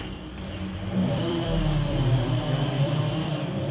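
A motor vehicle engine running, a low steady hum that grows louder about a second in.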